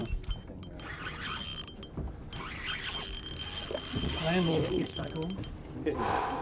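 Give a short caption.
Spinning reel being wound under load with a fine, rapid ticking of its gears as a big snapper on a bent rod is brought up to the boat.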